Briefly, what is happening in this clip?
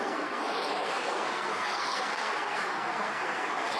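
Waves washing on open water.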